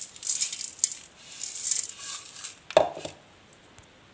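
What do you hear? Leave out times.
Coarsely ground spice seeds pouring from a glass bowl onto cut carrots and lemons in a steel bowl: a dry, hissing rattle that comes in uneven waves.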